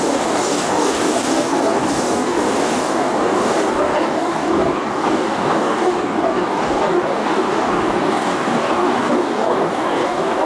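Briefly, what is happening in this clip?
Narrow-gauge steam locomotive passing close by.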